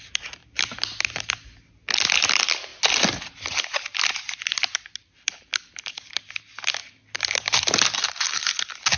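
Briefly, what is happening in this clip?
Crinkling of clear plastic sleeves and a paper bag as they are handled and unwrapped.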